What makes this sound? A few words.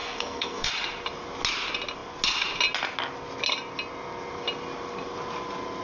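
power hammer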